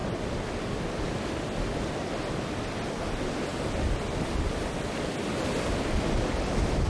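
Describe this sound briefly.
Stormy sea with waves surging and breaking, and strong wind buffeting the microphone in uneven gusts.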